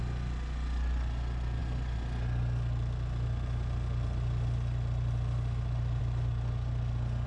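Denyo GE-550 portable generator's Robin engine running at a steady speed, powering a light bulb, no longer hunting now that the governor spring is refitted and the air leak fixed. Near the end it is switched off and the steady hum breaks up.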